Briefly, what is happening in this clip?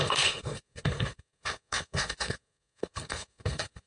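Paper and a small wooden tag being handled on a desk: a string of short scratchy rustles with gaps between them.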